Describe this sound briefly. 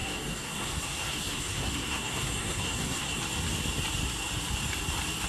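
Tractor-driven band saw running steadily and sawing a log lengthwise, with a constant high blade whine over the tractor engine's steady running.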